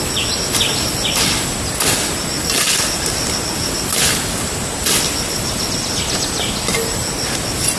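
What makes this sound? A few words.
knocks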